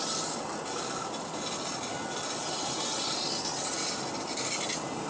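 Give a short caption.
Wooden wheeled festival float rolling along the road, its wheels rumbling, rattling and squeaking.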